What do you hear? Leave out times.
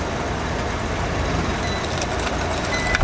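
Car creeping forward slowly on concrete with a steady low engine rumble.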